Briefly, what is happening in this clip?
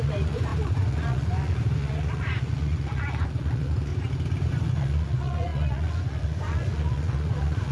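Small motorbike and scooter engines running at low speed close by, a steady low rumble, mixed with the scattered voices of many people talking.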